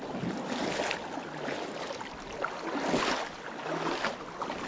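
River water rushing and splashing, with louder surges about one and three seconds in.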